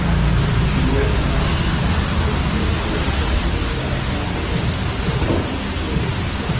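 Two sharp smacks of boxing gloves punching focus mitts in quick succession near the end, over a steady low background rumble.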